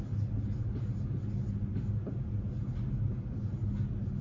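Dry-erase marker scratching across a whiteboard as words are written out by hand, over a steady low hum.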